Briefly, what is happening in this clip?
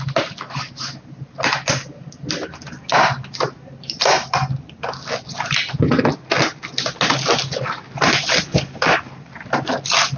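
A hockey card hobby box being opened and its packs torn apart by hand.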